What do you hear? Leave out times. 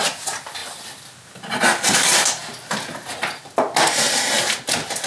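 Knife cutting through packing tape on a cardboard parcel.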